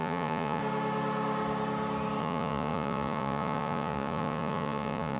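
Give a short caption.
Arena goal horn sounding one long, steady blast that signals a home-team goal.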